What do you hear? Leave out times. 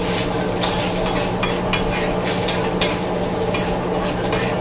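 Scrambled eggs sizzling in a skillet while a metal spoon stirs and scrapes them, with light irregular scrapes and taps of the spoon on the pan over a steady frying hiss and a low steady hum.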